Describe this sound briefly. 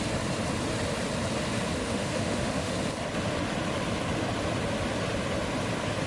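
Shallow creek rapids, water rushing over rocks.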